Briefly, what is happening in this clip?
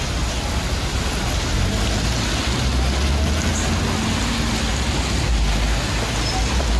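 City street traffic: vehicles passing over a steady hiss of road noise, with a low rumble that swells and fades.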